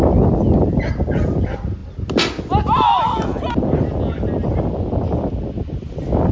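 Two sharp cracks of a wiffle ball being struck, about five seconds apart, each followed by a brief shout, over a steady rumble of wind on the microphone.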